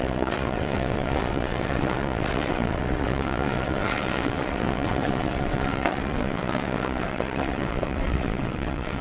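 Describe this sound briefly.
Railway carriage wheels clattering over rail joints and pointwork, heard from a carriage window of a moving train, with many sharp clicks over a steady rumble.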